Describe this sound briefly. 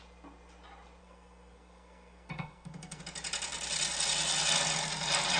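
Large bedan slicing wood off a branch spinning on a wood lathe.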